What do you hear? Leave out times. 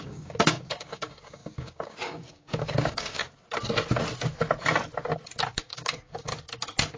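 Hammer blows and screwdriver prying cracking apart the plastic housing of a scrap appliance, with plastic pieces clattering on the bench.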